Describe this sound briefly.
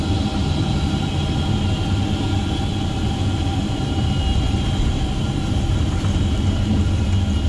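Cabin rumble of a Boeing 767-400ER with GE CF6-80C2 engines rolling out on the runway after touchdown: a loud, steady low roar of the wheels and engines.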